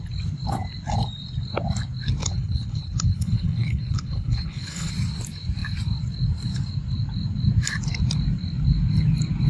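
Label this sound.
monkey eating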